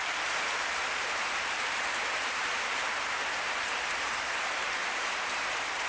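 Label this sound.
audience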